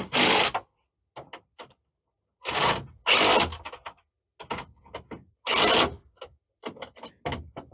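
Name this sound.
impact driver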